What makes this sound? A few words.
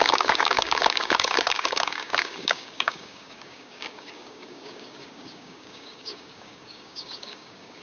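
applause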